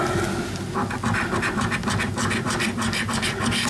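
A coin scraping the silver latex off a National Lottery scratchcard in many quick, short, faint strokes.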